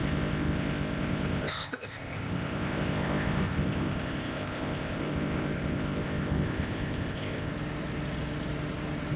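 Truck engine running at a steady pitch while driving, with road noise, heard from the cab. There is a brief drop about one and a half seconds in, and the sound changes abruptly just before the end.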